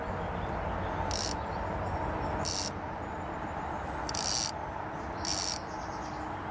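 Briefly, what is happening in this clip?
Outboard motor running steadily at a slow trolling speed. About six short, high-pitched rasps come at uneven intervals over the hum.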